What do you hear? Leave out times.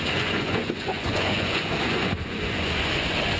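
Loud, steady rushing noise of the blast wind, dust cloud and flying debris sweeping over the camera at the foot of a 2,000-foot structural steel guyed TV tower as it is felled by explosives, with a few scattered knocks.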